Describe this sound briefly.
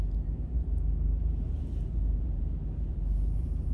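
A passenger boat's engine running steadily while under way, a constant low rumble.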